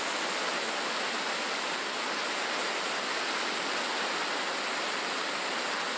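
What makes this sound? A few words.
propane torch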